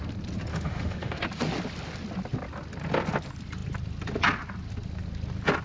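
Water pattering and herring flopping as a cast net full of herring is shaken out over a bucket, over a steady low hum. A few sharp knocks come in the second half.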